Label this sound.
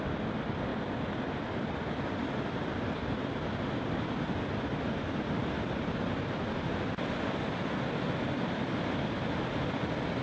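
ocean surf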